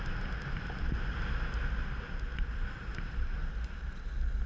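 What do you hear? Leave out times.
Wind buffeting a bike-mounted action camera's microphone while a bike rides over snow, with tyre noise on the snow and frequent sharp knocks and rattles from bumps.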